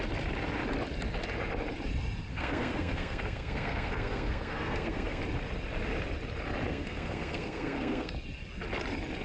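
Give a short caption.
Mountain bike riding fast down a rough, rocky trail: tyres rumbling over the ground and the bike rattling with each bump, with a steady low rumble throughout.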